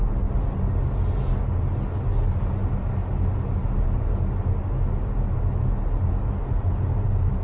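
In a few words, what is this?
background hum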